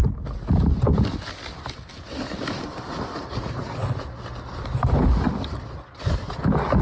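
Handling noise on a phone's microphone: sharp knocks as the phone is set down face down, then muffled bumps and rubbing, with a few heavier thumps, as things are handled next to it.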